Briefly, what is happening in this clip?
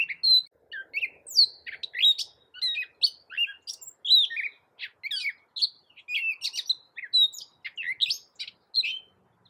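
Gray catbird singing: a few faint, scattered high notes.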